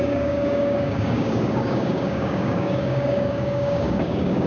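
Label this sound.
winery machinery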